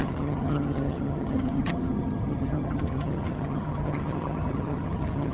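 Tour coach's engine heard from inside the passenger cabin, pulling slowly round a tight hairpin bend, its pitch rising and falling gently as the driver works the throttle. A few light clicks, the clearest about one and a half seconds in.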